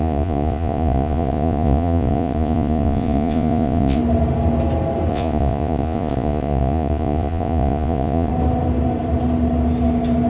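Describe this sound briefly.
A train running along the track, heard from the driver's cab: a steady rumble of wheels on rails with slowly gliding whines and occasional sharp clicks.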